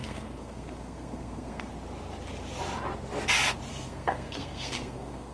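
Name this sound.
airbrush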